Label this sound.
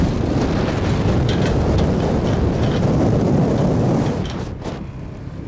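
wind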